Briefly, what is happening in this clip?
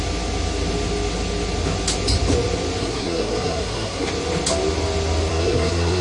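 Potain MC 310 tower crane's drive machinery running with a steady low hum, heard from the operator's cab.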